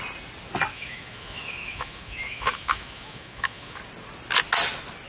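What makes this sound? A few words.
gunshot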